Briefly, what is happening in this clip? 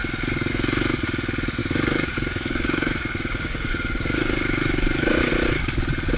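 Dirt bike engine running at steady low trail speed, heard close up from the handlebars, with frequent short knocks and rattles as the bike rides over rough ground.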